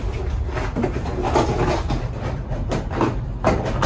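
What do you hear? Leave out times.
A small cardboard box being handled and opened by hand: a red strap pulled off and the cardboard flaps worked open, with several sharp clicks and crackles scattered through.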